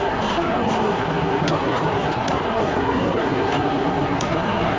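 A person eating close to the microphone: chewing with scattered short, sharp mouth clicks and smacks over a steady hiss.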